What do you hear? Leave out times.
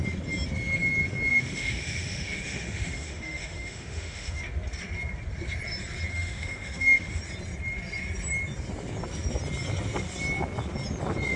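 A dense swarm of honeybees buzzing as a low, steady drone, with a thin high whine coming and going through it.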